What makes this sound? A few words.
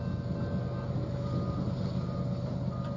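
crossing bell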